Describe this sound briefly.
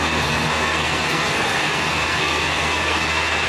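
Inside a JR West 207 series 1000 subseries electric train with Toshiba GTO inverters, running along the line.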